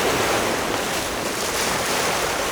井垵海堤, Magong City - the waves
On the coast, Clipping block
Zoom H6 + Rode NT4